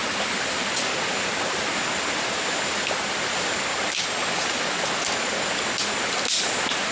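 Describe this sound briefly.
Steady rush of a shallow river flowing over stones, with a scatter of sharp, brief clicks and snaps, about a dozen in all.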